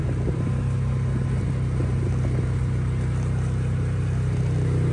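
Vehicle engine running with a steady low drone while driving slowly, heard from on board; it grows a little louder near the end.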